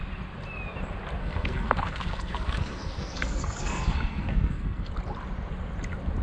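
Wind rumbling on the microphone over water lapping against a small kayak's hull, with scattered small splashes and taps between about one and four seconds in.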